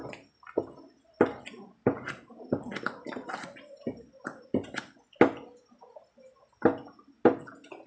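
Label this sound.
cooking jam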